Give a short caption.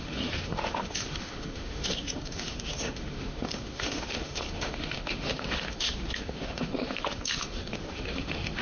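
Close-miked eating: crisp crunching bites and chewing of raw vegetables and fried pieces dipped in peanut sauce.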